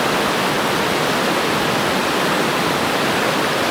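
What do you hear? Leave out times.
Ausable River rapids: water rushing steadily over a shallow, rocky riverbed.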